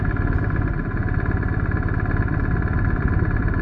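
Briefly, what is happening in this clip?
Adventure motorcycle engine idling steadily.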